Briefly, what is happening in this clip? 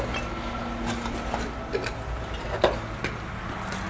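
Steady background noise with scattered light clicks.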